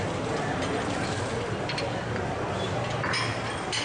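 Steady background ambience with faint murmured voices, and two short clinks near the end.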